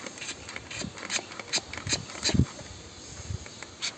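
Hand trigger spray bottle pumped in quick short squirts, about two to three a second, spraying petrol onto a diesel tiller's oil filter screen to clean it. A dull thump about two and a half seconds in.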